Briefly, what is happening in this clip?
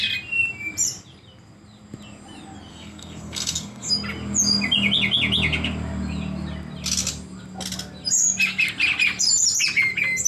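Brown-chested jungle flycatcher singing in repeated short phrases of sharp, high, quick notes and trills, with brief pauses between phrases and a few sharp clicks among them.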